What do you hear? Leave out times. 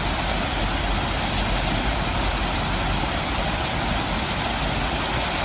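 Shallow stream water rushing and splashing steadily over rocky riffles and small stone cascades, with a steady low rumble of city traffic underneath.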